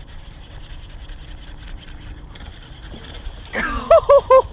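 A man yelling excitedly: a quick run of short, loud shouts that rise and fall, starting about three and a half seconds in, after a stretch of quiet background with a faint steady high hum.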